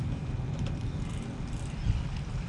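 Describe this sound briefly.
Wind buffeting the microphone, a steady low rumble, with a few faint knocks.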